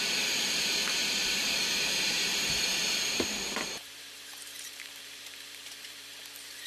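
Hot air rework station blowing a steady hiss with a high whine while reflowing solder on a circuit board, cutting off suddenly about four seconds in. A few light clicks come just before it stops.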